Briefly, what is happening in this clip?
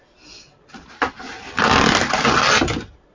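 A few light taps and clicks.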